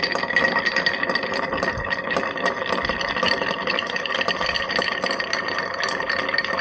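Ice rattling and clinking inside a glass mixing glass as a bar spoon stirs a cocktail: a steady, rapid tinkling with a ringing glass tone, which stops just before the end.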